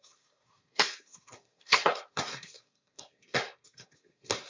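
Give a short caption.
Sealed box of trading-card packs being unwrapped and opened, and the wrapped packs handled and set down: a rapid, irregular run of crinkling rustles and light taps.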